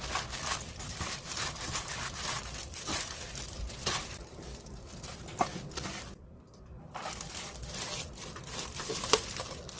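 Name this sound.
plastic glove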